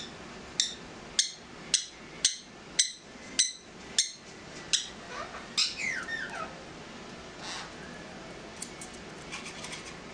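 Angry sun conure screeching: nine loud, sharp screams about every half second, then a few falling, wavering calls. Fainter calls follow near the end.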